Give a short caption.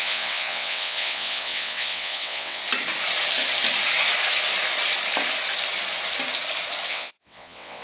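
Turmeric-coated whole fish frying in hot oil in a wok-style pan.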